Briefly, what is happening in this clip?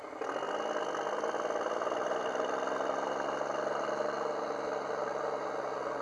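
Vehicle engine running steadily, its pitch rising and falling a few times as if revving.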